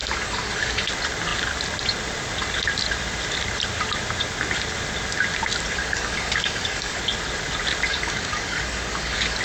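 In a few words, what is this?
bird bathing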